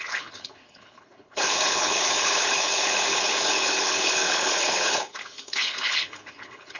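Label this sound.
air compressor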